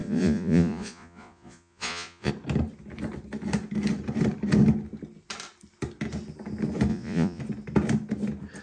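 Screwdriver turning out the screws of a mortice lock's cover plate, with many small metal clicks and knocks of the screwdriver, screws and steel lock case handled on a wooden bench, and a sharp click near the end.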